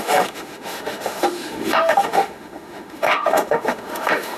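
Thin metal fuel-filter cover plate scraping and knocking against the car's underbody as it is worked onto its two mounting studs, with a few sharp clicks and knocks.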